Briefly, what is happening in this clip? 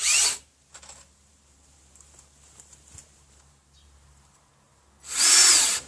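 Cordless drill running with its bit in wooden roof battens.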